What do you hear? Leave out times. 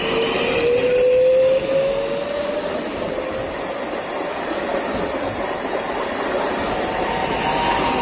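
HŽ series 6112 electric multiple unit running past along the platform.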